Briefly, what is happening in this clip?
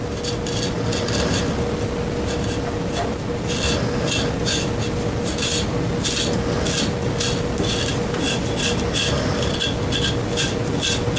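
Knife blade (LT Wright Kamrat) scraping dry psoriasis scales off the skin of a shin.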